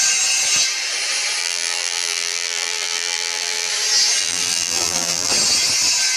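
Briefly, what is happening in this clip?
Electric miter saw motor spinning up with a rising whine.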